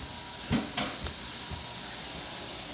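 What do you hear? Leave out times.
A few scattered household knocks and clunks.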